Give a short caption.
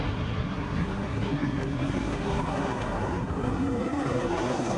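South African 35 Class diesel locomotive (GE U15C) with a freight train.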